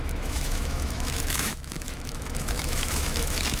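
Plastic packaging crinkling and rustling as it is handled close to the microphone, over a steady low rumble, with a brief lull a little under two seconds in.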